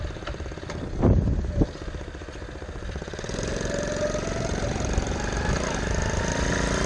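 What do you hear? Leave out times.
Small gas engine of a custom motorized bicycle accelerating.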